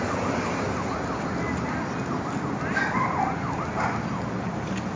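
A distant emergency-vehicle siren cycling quickly up and down in pitch, faint over a steady low background rumble.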